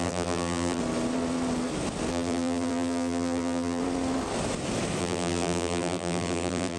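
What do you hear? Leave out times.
Dirt bike engine running at a steady, fairly high speed while riding along a trail, the throttle eased off and back on a few times, with a rushing noise of wind and tyres on dirt.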